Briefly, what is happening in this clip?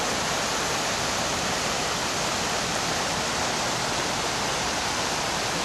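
Seasonal stream in full flow, rushing over small rocky falls and cascades: a steady wash of white water.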